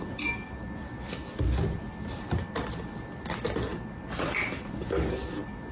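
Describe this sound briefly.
Tableware clatter: a spoon clinking in a ceramic bowl and things being set down on a wooden table.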